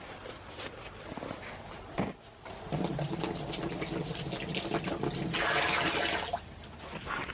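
A single sharp knock, then a stream of water pouring into a black rubber livestock pan set in a tyre, running for about four seconds and stopping abruptly.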